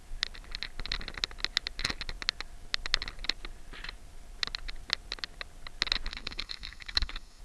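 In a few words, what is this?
scrubbing brush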